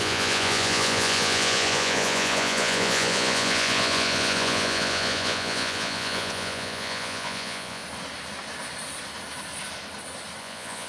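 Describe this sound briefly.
EMD GP40-2 diesel locomotive running light, with its 16-cylinder two-stroke engine and its wheels on the rails.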